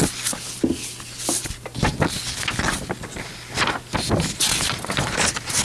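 Papers being handled and shuffled on a meeting table, with irregular sharp knocks and taps over a steady low hum.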